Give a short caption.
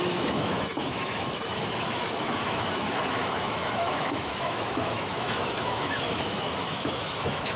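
Narrow-gauge railway carriages rolling slowly, a steady rumble with wheels knocking over the rail joints at uneven gaps.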